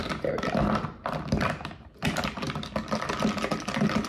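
A metal straw stirring and poking ice cubes in an iced coffee: a quick run of clinks and rattles, with a short pause about two seconds in. The ice is stuck together in a clump.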